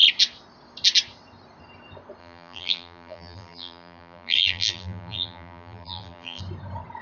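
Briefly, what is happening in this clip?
Pet budgerigars chirping: short, sharp, high chirps, singly and in quick pairs, on and off.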